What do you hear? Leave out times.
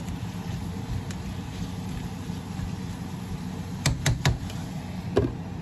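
Spatula stirring chopped bitter melon and onion in a nonstick frying pan over a steady low hum.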